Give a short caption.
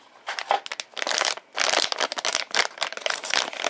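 Clear plastic wrapping around a circuit board crinkling and crackling irregularly as it is handled and pulled open.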